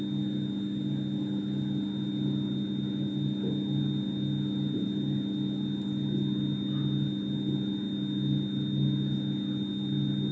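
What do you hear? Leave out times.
A steady low electrical-type hum with a thin high-pitched whine above it, unchanging throughout.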